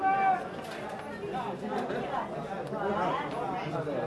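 Several men's voices talking and calling out over one another, with one louder call right at the start.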